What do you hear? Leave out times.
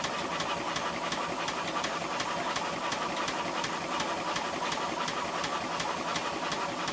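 Steam traction engine working: a steady hiss of steam with the clatter and strokes of its engine.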